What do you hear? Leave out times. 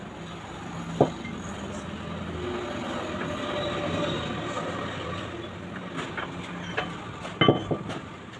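Hand reamer being turned through new bushes in a Mahindra 575 DI tractor's front-axle spindle housing, boring them to size for the spindle.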